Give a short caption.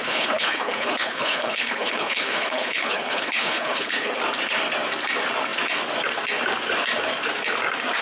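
Rhodes metal shaper running, its ram stroking back and forth as the tool bit takes cuts across a steam-chest casting.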